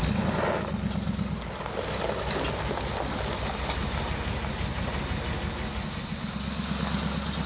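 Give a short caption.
Pickup truck engines running, the lifted Dodge W300 custom's V8 and the Dodge Ram dually, as the trucks drive slowly over gravel, with short rises in revs now and then.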